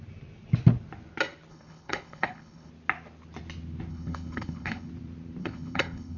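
Chopsticks clicking and tapping against a ceramic plate while mixing and picking up rice noodles, with one louder knock about half a second in. A low steady hum sets in about halfway.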